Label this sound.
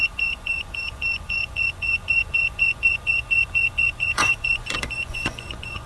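EMF meter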